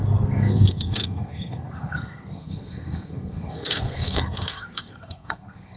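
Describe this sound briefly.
Thin steel strips clinking and tapping against each other and the steel vise jaws as they are handled and set in place. It comes as a few sharp separate metallic clicks.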